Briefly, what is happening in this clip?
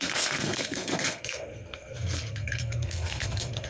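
Thin, crinkly origami paper rustling and crackling as hands fold and crease it, in irregular clusters of sharp crinkles.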